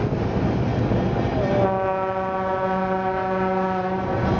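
Narrow-gauge diesel locomotive's horn sounding one steady blast of about two and a half seconds, starting near two seconds in. Under it is the constant running noise of the train rolling along the track.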